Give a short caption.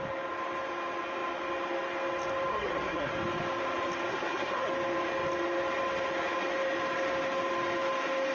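Pesa Gama 111Ed electric locomotive hauling a freight train of steel coils as it approaches. It gives a steady whine of several tones over a rail rumble, growing steadily louder as it draws near.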